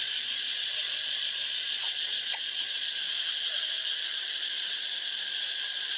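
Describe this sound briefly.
Steady, shrill chorus of insects, a continuous high buzz in several pitches with a fast pulsing trill in the highest part.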